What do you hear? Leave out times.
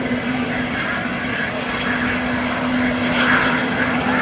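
Airbus A320neo's CFM LEAP-1A turbofan engines running at taxi power as the airliner rolls along the taxiway: a steady low hum over an even jet rush.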